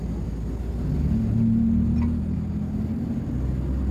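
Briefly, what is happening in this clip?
Heavy diesel engine turning with a low, continuous rumble, its pitch drifting up and down.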